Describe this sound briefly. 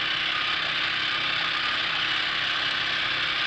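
Off-road vehicle engine running steadily as it drives along a dirt trail.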